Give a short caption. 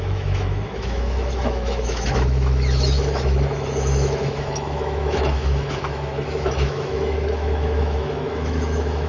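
John Deere 540E log skidder's diesel engine running under changing load, heard from inside the cab, its low note shifting several times. Short clanks and rattles come and go over it.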